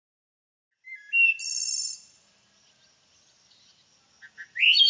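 A songbird singing two short phrases, one about a second in and one near the end. Each phrase is a few clear whistled notes leading into a high buzzy trill.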